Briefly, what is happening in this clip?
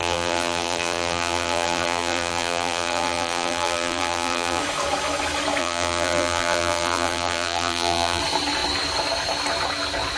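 Toilet cistern refilling through a newly fitted ball valve, water running in steadily as the float rises.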